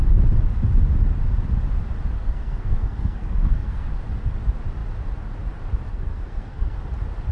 Pikes Peak Greenway Trail, Colorado Springs, CO, USA - Monument Creek on a windy day
Recorded alongside the Eastern side of Monument Creek on a windy day. Used a Zoom H1 recorder. Wind and babbling water can be heard in the soundscape.